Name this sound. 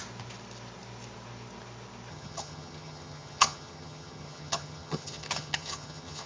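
slime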